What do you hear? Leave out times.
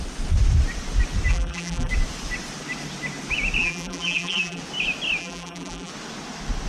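Small songbirds singing in several short bouts of chirps.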